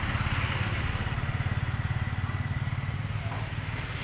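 A small engine idling steadily, with a fast even pulse, and a hiss over it.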